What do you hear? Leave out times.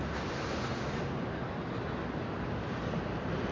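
Street traffic: a steady rumble of vehicles going by.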